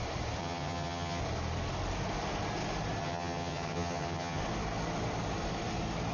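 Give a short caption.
Light single-engine airplane's engine and propeller droning inside the cabin, with wind noise, on a landing approach.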